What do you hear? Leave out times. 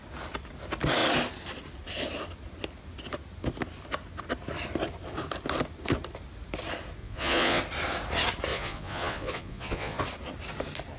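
Hands handling a tablet in its cardboard box: scattered rubs, scrapes and light taps of fingers on the cardboard and the tablet's film-covered screen.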